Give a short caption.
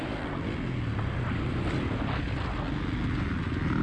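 Motocross bike engine ridden hard, its pitch rising and dropping again and again as the throttle opens and closes around the track. Heard from a camera on the bike itself, with rough wind and track noise under the engine.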